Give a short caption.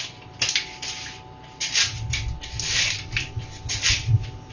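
Bain-marie heating on the hob: the water in the pot under a glass bowl of chocolate gives off irregular crackling and ticking. It is dense.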